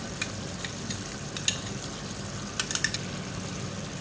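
Chicken pieces frying in oily tomato gravy in an aluminium karahi, sizzling steadily, with a few sharp clicks and pops from stirring as yogurt goes into the pan.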